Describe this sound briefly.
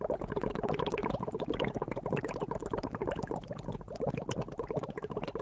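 Water at a rolling boil, bubbling continuously and unevenly, swelling and easing.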